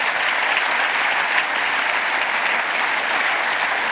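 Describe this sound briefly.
Audience applauding.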